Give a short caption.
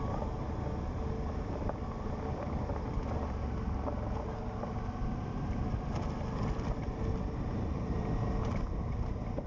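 Motorcycle engine running steadily while riding on a gravel road, heard from on board the bike with wind noise over the microphone.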